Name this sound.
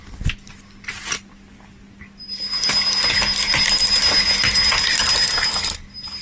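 RC dozer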